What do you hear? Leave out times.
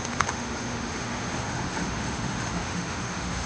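Steady high-pitched insect trill in the background of a quiet garden.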